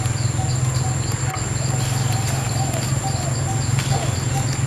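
Forest ambience: a constant high insect whine with rapid, regular insect chirping, short repeated calls from a bird, and a steady low hum underneath.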